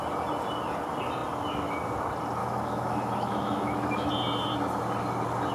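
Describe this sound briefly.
Steady low background drone with a constant hum, with faint short bird chirps now and then.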